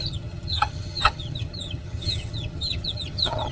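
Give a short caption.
Baby chicks peeping over and over in short, high, falling cheeps.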